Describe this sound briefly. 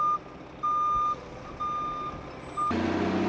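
Diesel engine of a dump truck running, its pitch rising and falling as the truck pulls into position. After a sudden cut.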